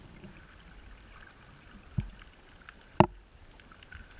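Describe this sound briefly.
Underwater sound on a shallow coral reef.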